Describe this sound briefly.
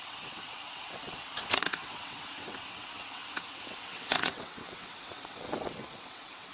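Steady rush of wind and tyre noise picked up by a camera mounted on a moving bicycle, with a few sharp knocks and rattles from the bike and mount.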